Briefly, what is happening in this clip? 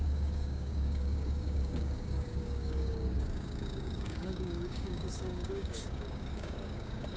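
Low, steady engine and road rumble of a coach, heard from inside the passenger cabin as it drives slowly.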